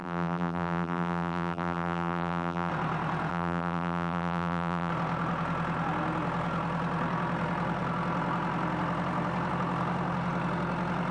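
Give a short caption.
A JCB backhoe loader's diesel engine running steadily as the machine works.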